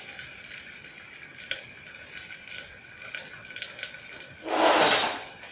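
Sunflower oil sizzling faintly with scattered small pops as chopped ginger and garlic fry in a pressure cooker, with a louder hiss for about half a second around five seconds in.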